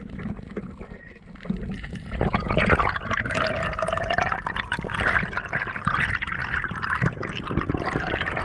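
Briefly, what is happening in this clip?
Underwater.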